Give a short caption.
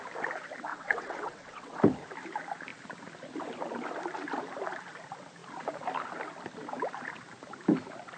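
Canoe being paddled on a small river: irregular splashing and trickling of paddle strokes in the water. Two sharp knocks.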